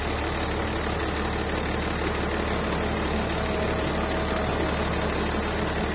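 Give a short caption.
Diesel engine of a Daewoo wheeled excavator running steadily as it digs soil, with a deep low hum.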